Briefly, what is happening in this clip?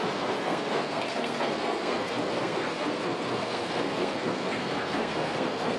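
A Samyoung FSK-4430 jaw crusher crushing granite fed from a vibrating feeder: a loud, steady clatter of breaking and tumbling stone over the running machinery.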